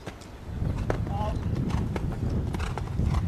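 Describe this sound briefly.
Hoofbeats of a horse cantering on the sand footing of a show-jumping arena, over a low rumble, with voices faintly in the background.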